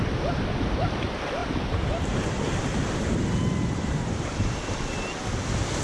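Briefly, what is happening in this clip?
Rushing whitewater of river rapids around an inflatable raft, with wind buffeting the microphone.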